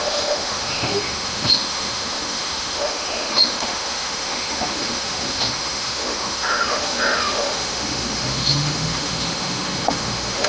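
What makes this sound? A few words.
bird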